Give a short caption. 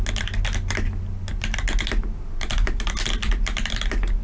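Typing on a Novelkeys NK65 Entry Edition mechanical keyboard.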